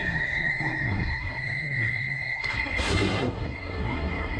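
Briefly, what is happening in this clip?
Rolling Airframe Missile launcher's drive motors whining as the mount slews and elevates.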